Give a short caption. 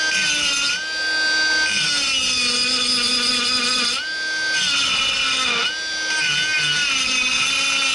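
Pneumatic die grinder with a carbide burr cutting into a cracked cast iron pump housing, burring out the cracks so they can be filled with braze.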